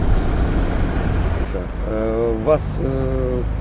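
Low, steady rumble of outdoor street traffic. About halfway through, a man's voice holds two drawn-out hesitation sounds.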